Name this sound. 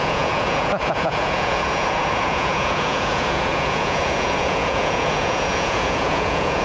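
jet engine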